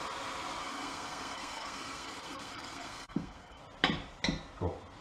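Red wine sizzling steadily as it is poured into a hot casserole pan, deglazing it; the sizzle cuts off about three seconds in. Then come three knocks of a wooden spoon against the pan as the pot is stirred.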